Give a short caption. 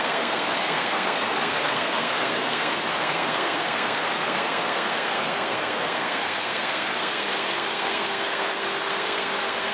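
WashTec Combiwash rollover car wash running over a car: water spray and rotating brushes give a loud, steady rushing hiss.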